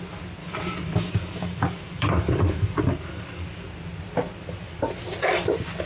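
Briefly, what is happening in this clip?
Scattered light knocks and clatter as a plastic shelf riser is set on a stone countertop and metal storage canisters are placed on it.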